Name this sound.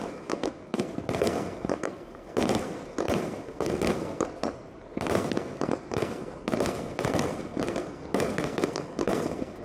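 fireworks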